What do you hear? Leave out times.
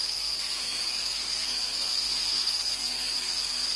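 Night insect chorus of crickets, an unbroken steady high-pitched trill. Three faint short falling chirps stand out over it.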